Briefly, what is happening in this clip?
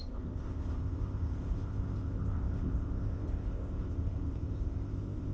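Inside a moving city bus: the steady low rumble of the engine and road.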